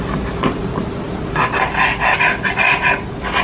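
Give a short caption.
A knife slicing through cherry tomatoes on a cutting board.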